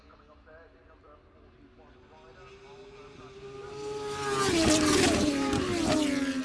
Silverstone Circuit, Towcester, UK - british motorcycle grand prix 2019 ... moto two ... fp3 ...
britsish motorcycle grand prix 2019 ... moto two ... free practice three ... maggotts ... lavalier mics clipped to bag ...